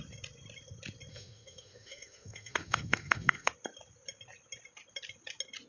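Footsteps on brick pavement, a person walking briskly, with a run of louder, evenly spaced steps about three seconds in.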